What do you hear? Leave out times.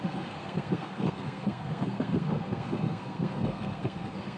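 A vehicle driving along a concrete road: a steady low rumble with a dense, rapid rattle throughout.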